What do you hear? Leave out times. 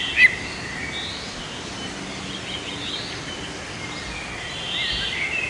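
Small birds chirping and singing over a steady background hiss.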